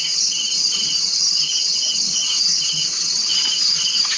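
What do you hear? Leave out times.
Night insects chirring without a break: a high, steady chorus over a lower, rapidly pulsing trill.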